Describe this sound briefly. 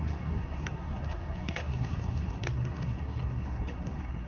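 German Shepherd chewing a raw chicken leg quarter.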